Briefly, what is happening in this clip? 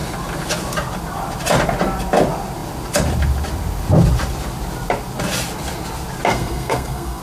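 Irregular small clicks and taps as a Seagate FireCuda M.2 NVMe SSD is handled, seated in its motherboard slot and pressed down onto the screw standoff.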